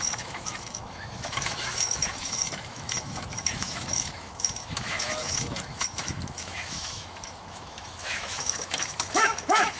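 Dog on a tie-out chain gripping and tugging a bite sleeve: the chain jangles and rattles and there is continuous scuffling on the wooden table. Two short pitched calls come about nine and a half seconds in.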